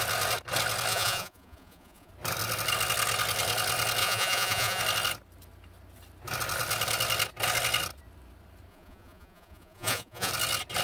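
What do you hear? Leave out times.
Scroll saw running, its blade cutting thin eighth-inch wood in fine fretwork, a steady fast reciprocating hum.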